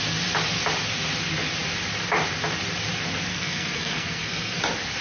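Broccoli, carrots and onion sizzling in oil in a frying pan, a steady hiss, with a few knocks of a wooden spoon against the pan as they are stirred; the sharpest knock comes about two seconds in.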